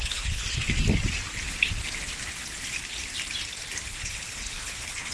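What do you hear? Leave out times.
Wind rustling through garden foliage, a steady hiss, with gusts buffeting the microphone as low rumbles.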